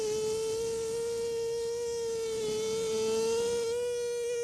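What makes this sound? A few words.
humming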